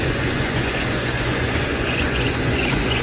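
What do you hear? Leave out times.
Muscovy ducklings giving short, high peeps now and then while they peck at feed, over a steady low hum.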